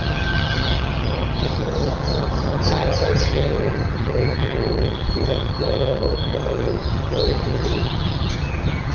Soundscapes > Nature
birds chirping in a park
A nice bird chipring in a park
field-recording, nature, birdsong, spring, birds, chipring, forest